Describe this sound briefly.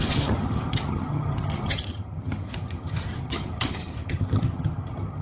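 A cat pouncing and batting a dried persimmon seed across a wooden floor.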